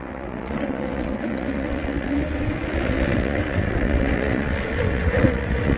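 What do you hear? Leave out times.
A vehicle running.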